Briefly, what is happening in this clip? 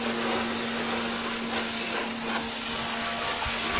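INGCO 1400 W electric pressure washer running: its motor-pump hums under the steady hiss of the water jet spraying against a car wheel and the paving.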